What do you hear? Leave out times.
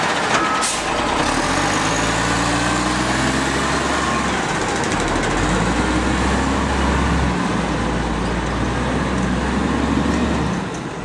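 Cummins L10 inline-six diesel of a WhiteGMC garbage truck.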